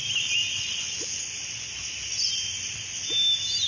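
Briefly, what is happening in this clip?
Outdoor nature ambience: small birds chirping and twittering over a steady high hiss.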